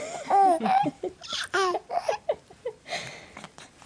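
Young baby cooing and babbling in a run of short, high-pitched vocal sounds that bend up and down in pitch. A breathy little chuckle comes about three seconds in.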